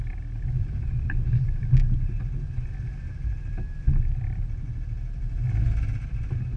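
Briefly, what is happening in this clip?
A 1998 Jeep Wrangler's 4.0L straight-six engine running at low speed while crawling over a rocky trail, a steady low rumble.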